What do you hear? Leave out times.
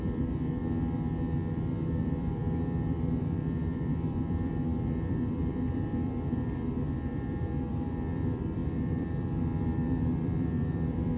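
Jet airliner's turbofan engines running steadily during the climb after takeoff, heard from inside the cabin: a constant roar with several steady hums in it.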